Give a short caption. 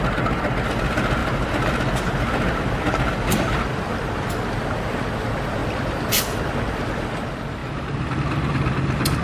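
Diesel-electric locomotive engine running steadily as the locomotive moves slowly along the track with the Kirow crane train, with scattered sharp clicks.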